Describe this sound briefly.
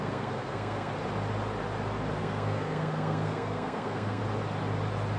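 Steady low hum over an even hiss: constant background room noise, with no distinct events.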